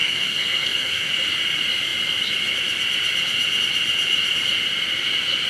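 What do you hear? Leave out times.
A steady, high-pitched insect chorus: several thin tones held together without a break.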